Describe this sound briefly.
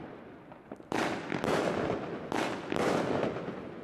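Weco Shock Attack 35-shot firework battery firing.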